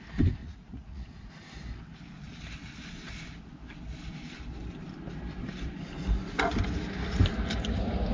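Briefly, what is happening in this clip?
Someone eating in a parked car: quiet chewing and the paper wrapper of a pulled pork sandwich rustling.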